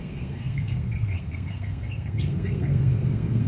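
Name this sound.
ambient rumble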